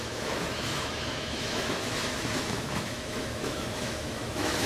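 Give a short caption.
Frozen-fish packing line running: the belt conveyors and weighing heads of a multihead combination weigher give a loud, steady mechanical noise with a constant hum. Now and then there is a clatter or knock.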